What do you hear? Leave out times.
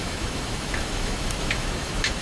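Fishing reel being cranked.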